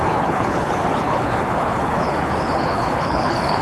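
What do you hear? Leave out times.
Steady wind noise rushing over the microphone.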